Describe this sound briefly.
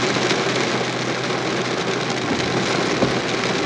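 Steady rain falling on a car's windshield and roof, heard from inside the vehicle, with a few sharper drop hits and a low steady hum underneath.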